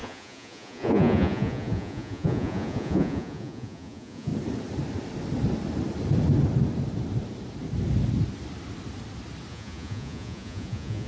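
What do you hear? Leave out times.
Thunder over steady rain.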